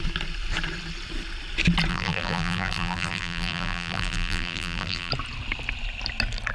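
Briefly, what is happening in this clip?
Water in a swimming pool of a rocky wadi, heard as a steady rush for about half the time. After a sudden break it turns uneven, with many short clicks and knocks mixed in.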